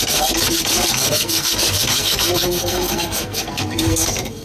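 A hand-held hacksaw blade cutting through a CPVC pipe, with rapid, even back-and-forth strokes. The sawing eases off near the end.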